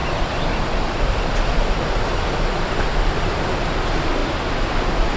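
Wind buffeting the microphone: a loud, even rushing noise with a deep rumble, its level wavering unsteadily.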